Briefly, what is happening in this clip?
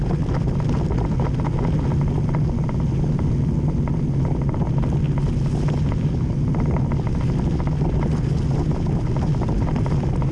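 Steady rush of wind over the microphone and tyres rolling on a gravel dirt road as a Cannondale mountain bike descends at speed, with occasional light rattles from the bike over the stones.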